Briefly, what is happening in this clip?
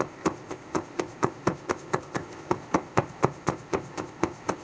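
Kitchen knife chopping green bell pepper finely on a plastic cutting board.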